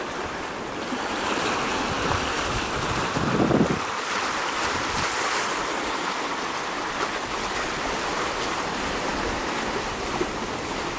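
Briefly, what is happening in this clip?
Sea waves washing in a steady rush.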